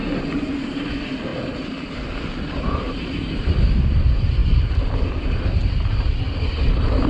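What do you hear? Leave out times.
Mountain bike riding down a dirt trail: continuous tyre noise on the dirt with constant small rattles and knocks from the bike, and wind over the camera's microphone, swelling louder in places.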